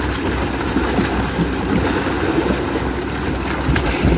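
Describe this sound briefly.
Water splashing and pouring as a bucket of water and small fish is tipped into a wooden boat's hold, with scattered small knocks and rustles from handling the net.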